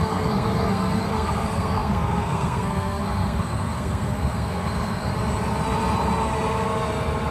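ZLRC SG906 Pro quadcopter's brushless motors and propellers whining steadily as it flies low, the pitch wavering slightly as it moves.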